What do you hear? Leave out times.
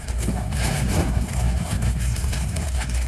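Thin plastic bag rustling and crinkling in small irregular crackles as it is slowly handled and lifted off a potted cutting, over a low rumble.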